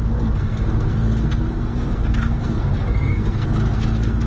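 Competition car's engine running steadily at low revs, heard from inside the cabin as a constant low drone.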